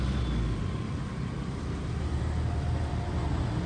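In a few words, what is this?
vehicle engine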